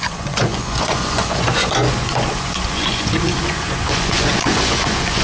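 Handling noise in an open computer case: scattered faint clicks and ticks, with one sharper click just before the end.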